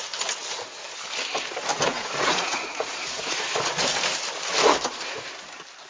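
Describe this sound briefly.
Clicks, knocks and rustling of someone moving about in a Kubota tractor cab and handling its levers and controls, with the engine not running.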